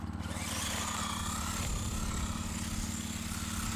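Steady drone of a small engine running, with a faint wavering whine above it.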